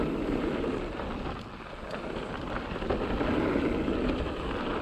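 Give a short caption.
Mountain bike riding a rough trail: a continuous rushing of tyres rolling over gravel and rock, broken by many small knocks and rattles from the bike.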